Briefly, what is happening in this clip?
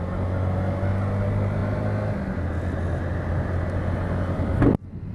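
Small motorcycle engine running steadily under the rider while riding, with road and wind noise.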